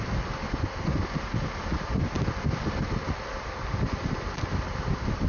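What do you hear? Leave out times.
Wind buffeting the microphone in uneven gusts on a moving motorcycle, over the steady running and road noise of a Honda Gold Wing trike's flat-six engine at cruising speed.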